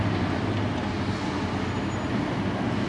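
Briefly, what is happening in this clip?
Liebherr R 964B crawler excavator's diesel engine running steadily under load as it digs demolition rubble, a constant low hum.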